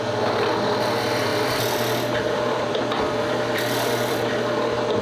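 Drill press boring lengthwise into a square wooden fountain-pen blank: steady motor hum under the rasping of the bit cutting through the wood.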